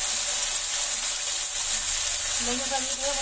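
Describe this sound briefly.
Chopped onions and vegetables frying in oil in an iron kadai, with a metal spatula scraping and knocking against the pan.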